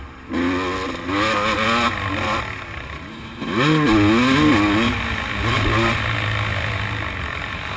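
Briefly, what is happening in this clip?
A 250 cc motocross bike's engine revving up and down again and again as it is ridden around a dirt track, heard from the rider's helmet, with brief throttle-offs where the sound drops.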